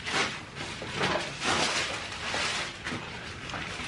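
Close-miked eating sounds: irregular crunchy, smacking chewing noises from a mouthful of fried chicken, mixed with crinkling of the paper food wrappers.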